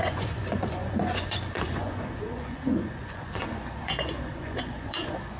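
Light, irregular metallic clicks and clinks of a piston ring and small tools being handled against a Super Cub engine cylinder while the ring end gaps are checked with a feeler gauge.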